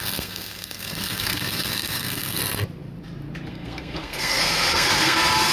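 Electric arc welding on a steel truck wheel rim: a steady crackle that stops abruptly about two and a half seconds in. A louder, even noise builds up in the last second or so.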